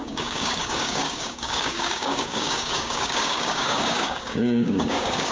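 Scissors cutting through a plastic mailer bag, with the plastic crinkling and rustling as it is pulled and handled. A brief vocal sound comes near the end.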